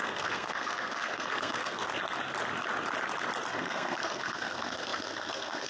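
Crowd applauding: many hands clapping at a steady level, following the unveiling and dedication of a monument.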